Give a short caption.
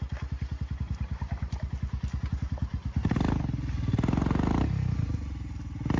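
Motorcycle engine idling with a fast, even chugging beat.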